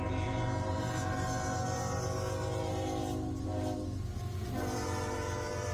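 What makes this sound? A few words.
train horn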